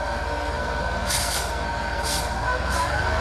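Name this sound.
truck engine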